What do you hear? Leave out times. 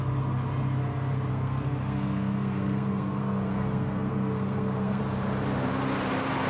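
Film score of sustained chords.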